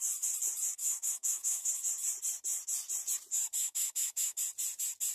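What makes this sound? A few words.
insect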